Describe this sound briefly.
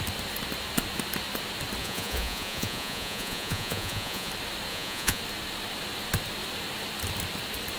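Typing on a computer keyboard: scattered keystrokes, some single and some in short runs with pauses between, over a steady background hiss with a faint hum.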